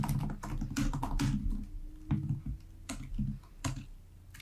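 Typing on a computer keyboard: a quick run of keystrokes over the first two seconds, then single key presses spaced further apart.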